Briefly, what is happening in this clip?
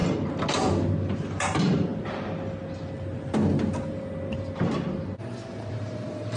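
Knocks and clunks of a cabinet's glass door and its hardware being worked by hand.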